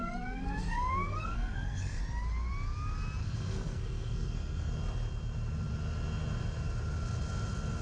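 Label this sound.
electric aircraft motor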